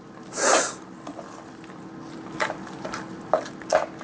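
Thick cream cheese mixture being stirred with a utensil in a stainless steel mixing bowl: wet squishing, with short scrapes and clicks of the utensil against the bowl in the second half. A brief rush of noise about half a second in is the loudest sound.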